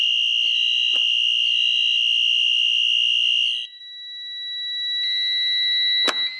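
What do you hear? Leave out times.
Wheelock (Eaton) LHS3 "AGENT" horn/strobe sounding a steady continuous high-pitched alarm tone, triggered by a Halon release pull station.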